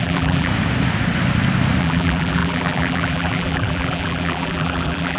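Steady rushing outdoor background noise with a low rumble, a little louder between about one and two seconds in.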